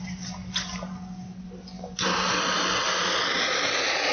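A small ground firework lit on a board: a sharp click about two seconds in, then a steady, even hiss as the fuse and firework burn.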